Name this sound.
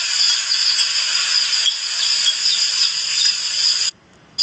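hiss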